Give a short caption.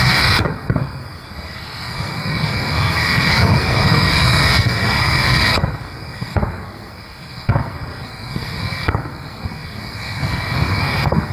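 Aerial fireworks bursting: booms that swell and fade in long, low rumbles one after another.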